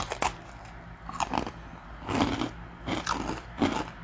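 Crunchy baked cheese crisps being bitten and chewed: a quick run of sharp crunches at the start, then intermittent crunching chews.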